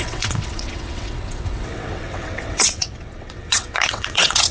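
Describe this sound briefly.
Objects cracking and crunching under a car tyre as it rolls over them: a series of sharp cracks.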